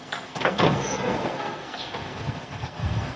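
Power tailgate window of a 1967 Ford Country Squire wagon going down: the window motor running, with scrapes and knocks as the glass moves in its tracks. The glass sticks and has to be helped down by hand, a binding that probably can be fixed by working on the tracks.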